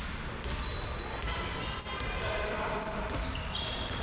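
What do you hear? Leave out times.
Basketball bouncing on a hard indoor court as a player dribbles, with sneakers squeaking in many short high chirps as players move and cut on the floor.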